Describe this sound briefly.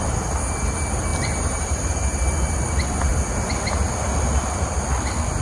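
Outdoor tropical ambience: a steady high-pitched drone of insects, with a few short bird chirps scattered through, over a low rumble.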